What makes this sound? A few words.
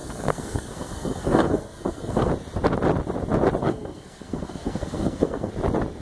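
wind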